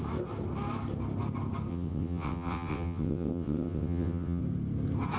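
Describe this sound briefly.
Motorcycle engines running.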